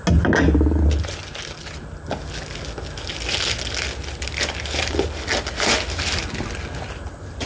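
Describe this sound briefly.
Plastic mailer bag crinkling and tearing as it is slit open and pulled apart by hand, in two spells of rustling with a quieter gap between.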